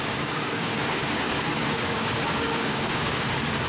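Steady hiss of background noise, with no other distinct sound.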